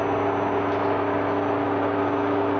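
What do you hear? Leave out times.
Induction cooktop running under a pot of heating oil.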